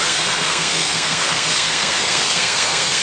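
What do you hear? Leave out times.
Diesel locomotive idling, a steady engine drone with a low hum.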